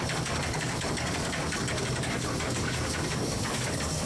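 Cab sound of Southern Railway S15 4-6-0 steam locomotive No. 847 on the move: a steady low rumble of the running engine and its wheels on the track.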